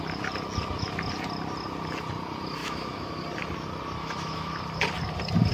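Insects chirping in a steady high chorus that pulses slightly, over a faint low hum. There are scattered light clicks, and a soft low thump comes near the end.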